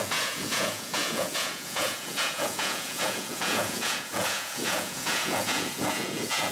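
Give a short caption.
Steam locomotive working a train.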